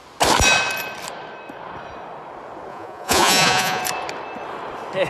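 Two shots from a Japanese-made Winchester Model 1894 lever-action carbine in .30-30, about three seconds apart, each followed by a fading ring from a struck steel target.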